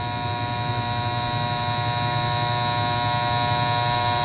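Steady electrical hum with a high whine over it, slowly growing louder, with no ticking.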